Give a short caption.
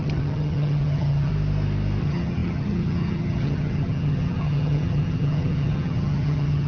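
Steady low mechanical hum made of several held tones, swelling and easing slightly in loudness, with a couple of faint ticks.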